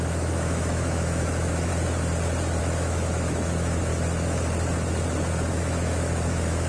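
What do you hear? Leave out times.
Massey Ferguson 135 tractor engine running steadily as the tractor drives along at an even speed, its low drone holding one pitch throughout.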